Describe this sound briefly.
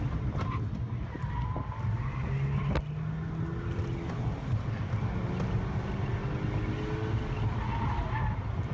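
A car's engine, heard from inside the cabin, revving up and falling back again and again as it is driven hard through an autocross cone course, with the tyres squealing in short bursts through the corners.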